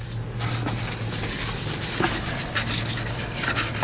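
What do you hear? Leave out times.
Plastic scrub brush scrubbing wet plastic console parts, with scraping strokes and a few sharp knocks and clicks.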